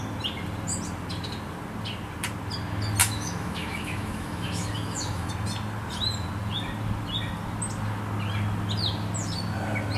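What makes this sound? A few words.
rifle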